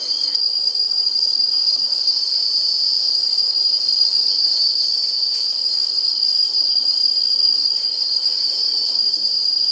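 Continuous high-pitched insect chorus, a steady unbroken drone.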